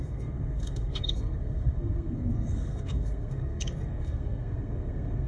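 Steady low rumble inside a car cabin. Scattered small high clicks and a couple of brief high chirps from cockatiels, near the start and about a second in.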